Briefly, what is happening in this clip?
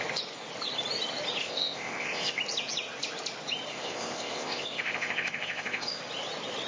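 Small birds chirping and calling.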